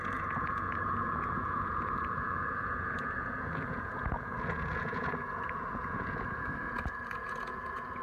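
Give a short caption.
HammerHead electric pool vacuum running underwater, a steady motor hum with a couple of high whining tones over a low rumble, muffled as if heard through water.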